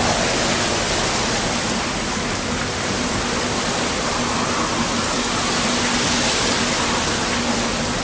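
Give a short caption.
Strong wind rushing over the microphone and choppy water in a storm, a loud steady roar that surges and eases, with a faint steady hum underneath.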